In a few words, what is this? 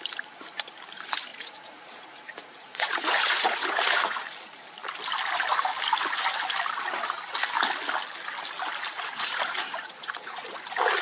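water splashing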